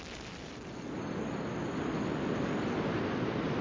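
Engine noise of a Delta IV Heavy rocket's three RS-68 engines at full thrust during ascent. It grows louder about a second in, then holds steady.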